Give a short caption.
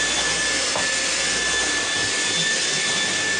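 Dyson V8 cordless stick vacuum running on high speed over a throw rug.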